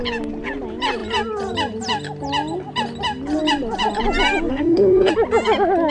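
A dense chorus of Eurasian coots calling, with many short sharp calls overlapping several times a second, some of them sliding in pitch. This is a lure recording of coot calls used to draw wild coots in for catching.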